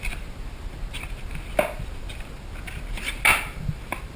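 Cardboard camera box being opened and handled: light scraping and paper rustling, with a sharp snap about two seconds in and a louder one about three and a half seconds in.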